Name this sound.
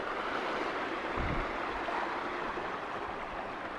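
stream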